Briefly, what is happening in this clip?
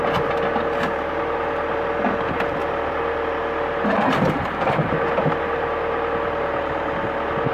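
Iveco crane truck's engine and hydraulic pump running with a steady whine, broken by about half a dozen sharp cracks and clanks as the orange-peel grab works over a scrapped car.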